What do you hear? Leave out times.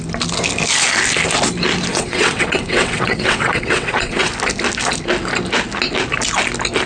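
Biting and chewing a crispy hash brown: steady crackly chewing, with several louder crunches from fresh bites.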